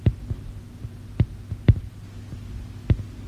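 About seven light, sharp clicks at uneven intervals, a stylus tapping on a tablet's glass screen, over a faint steady low hum.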